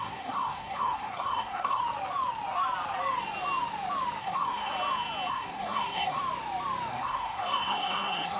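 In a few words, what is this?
siren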